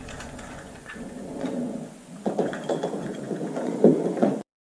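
Wires and a timer switch handled at a metal electrical box: rustling, light scraping and small knocks that start about halfway in and cut off suddenly near the end.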